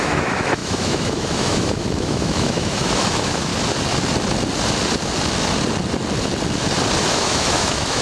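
Steady wind rush and buffeting on the microphone of an open ultralight trike in flight.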